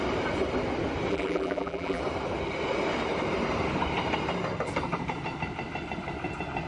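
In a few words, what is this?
train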